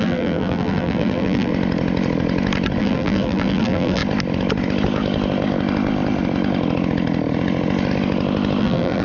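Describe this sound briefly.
Petrol chainsaw running steadily for most of the time.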